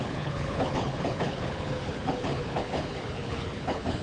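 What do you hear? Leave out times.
JR Sobu Line local electric commuter train running past at close range, its wheels clacking over rail joints in quick irregular clicks. A whine from the traction motors falls steadily in pitch as the train slows.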